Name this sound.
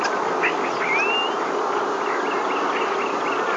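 ambience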